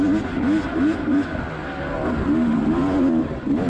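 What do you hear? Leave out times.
Dirt bike engine under hard riding, its pitch climbing and dropping again and again as the throttle is opened and closed.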